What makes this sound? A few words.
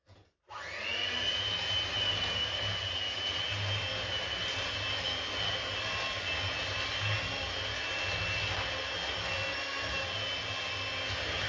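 hand mixer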